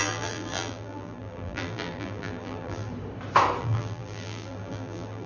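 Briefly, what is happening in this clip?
Steel kitchen dishes and utensils clinking and knocking against each other and the counter: several separate knocks.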